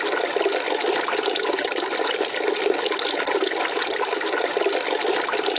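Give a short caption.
Garden water fountain running: water pouring steadily from a jug spout and splashing into the milk can and basin below, a constant, unbroken trickle and splash.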